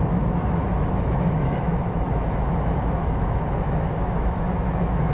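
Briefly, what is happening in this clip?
Sotetsu 10000 series electric train running at steady speed, heard from inside the passenger car: a continuous low rumble of the wheels and running gear on the track.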